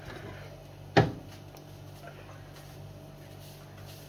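A single sharp knock, like a cupboard door or object bumped in a kitchen, about a second in, over a steady low hum in the room.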